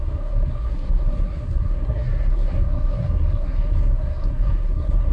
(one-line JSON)
{"title": "vancouver, seabus to north vancouver, on it's way", "description": "sound of the motor and people talking in the sea bus cabin\nsoundmap international\nsocial ambiences/ listen to the people - in & outdoor nearfield recordings", "latitude": "49.30", "longitude": "-123.10", "timezone": "GMT+1"}